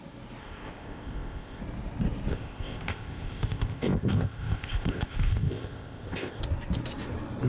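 Knocks, scrapes and rustling of someone moving and handling things at close range, loudest about three and a half seconds in, over a steady low hum from the running geothermal heat pump.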